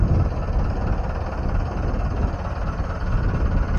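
A fishing boat's engine running steadily: a loud, even low drone.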